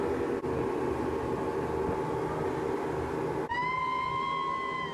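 Passenger boat's engine running steadily with rushing water and wind. About three and a half seconds in, a sudden cut to a high held 'aah' cry from the group that lasts over a second.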